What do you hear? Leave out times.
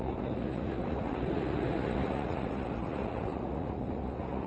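Wind rushing over the camera microphone during a tandem paraglider flight, a low, steady buffeting of airflow.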